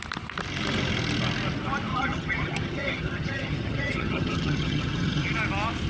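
A few sharp clicks in the first half-second, then a WWII Jeep's four-cylinder engine running low and steady as it drives off, with faint voices in the background.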